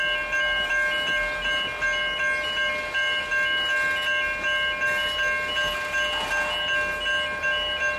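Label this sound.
crossing bell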